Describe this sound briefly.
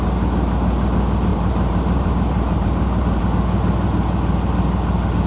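Narrowboat's inboard diesel engine running steadily at cruising speed, a constant low hum.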